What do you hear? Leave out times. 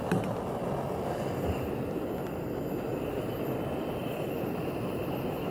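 Gas camp stove burner running, a steady rushing flame noise.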